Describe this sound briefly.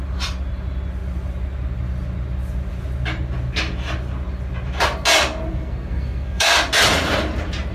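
Sharp metal clanks and rattles of tie-down chains and deck hardware being handled inside a car-carrier trailer, a few of them loud, over a steady low hum.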